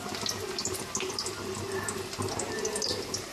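Chicken leg pieces frying in hot oil: a steady sizzle dotted with small crackles and pops.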